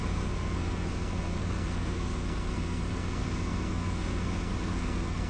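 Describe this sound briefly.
Helicopter running at a steady pitch: constant turbine and rotor noise, a loud low hum with several fixed tones that hold unchanged.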